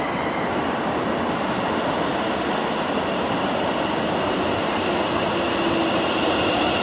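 London Northwestern Railway Class 350 Desiro electric multiple unit running into the platform: a steady rumble with a high whine that grows louder near the end.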